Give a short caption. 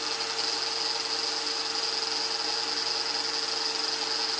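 Small electric motor spinning the metal can spinner head of a homemade cotton candy machine, running at a constant speed with a steady whine.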